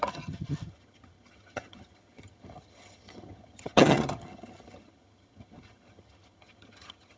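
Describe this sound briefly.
Pieces of split firewood knocking and clattering against each other as they are handled and dropped.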